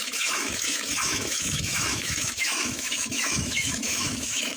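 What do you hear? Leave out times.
Milk squirting into a steel pail as a water buffalo is milked by hand: a steady run of repeated short squirts, one after another.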